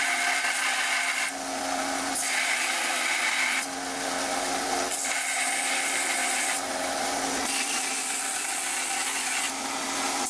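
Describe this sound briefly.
Scheppach narrow-belt sander running, its abrasive belt grinding the steel handle and bolsters of a knife. The grinding rises and falls as the steel is pressed on and eased off.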